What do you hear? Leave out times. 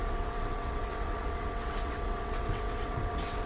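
Steady background hum with two faint, steady whining tones held throughout, and a few faint clicks.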